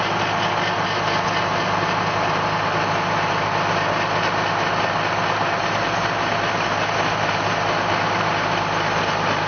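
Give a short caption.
Steady, continuous engine noise from a convoy of military trucks and vintage vehicles running as they pull out onto the road.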